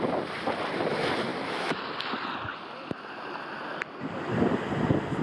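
Water rushing and splashing around a rider sliding feet-first down an open body slide flume, with wind noise on the microphone. The rush thins about one and a half seconds in and grows louder again near the end.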